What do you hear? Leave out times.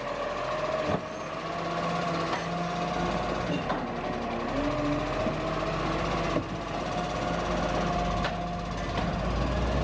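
Garbage truck's diesel engine running, its pitch rising and falling.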